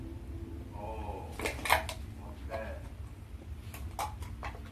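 A plastic sour cream tub being handled, its lid worked off in a few sharp clicks and crinkles, the loudest just under two seconds in. A brief low voice is heard about a second in.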